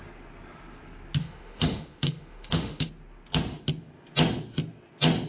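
Small brass hammer striking a pin punch against a tight drift pin in an AUG receiver: about ten sharp taps, roughly two a second, starting about a second in. The pin is stuck and takes good hard whacks to start moving.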